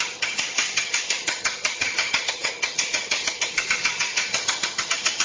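Rapid, even metallic tapping on a gas deck oven's aluminized burner tube with a small hand tool, about six strikes a second. The tapping knocks loose debris that can block the burner and spoil its flame.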